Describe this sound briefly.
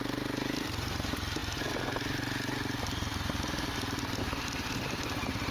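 BMW F650 motorcycle engine running while riding a dirt road, its note shifting up and down with the throttle. A steady rush of wind and tyre noise runs under it.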